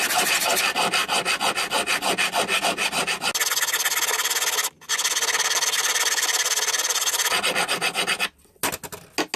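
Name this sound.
file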